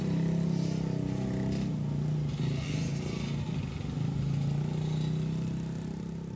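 Many motorcycles and scooters pull away together across a railway level crossing as the barrier lifts, their engines running and revving in a dense drone. The sound fades out near the end.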